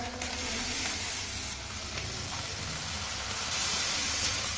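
Aquarium sand pouring steadily out of a packet into a container with a continuous hiss.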